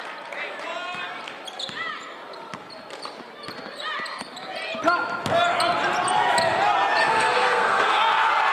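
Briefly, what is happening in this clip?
Basketball game sounds: a ball bouncing on a hardwood court under scattered voices of players and spectators.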